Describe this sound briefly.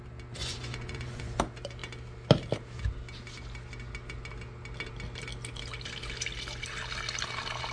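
Acetone poured from a bottle into a glass beaker, the pour rising steadily in pitch as the beaker fills, after a few light clinks of glassware.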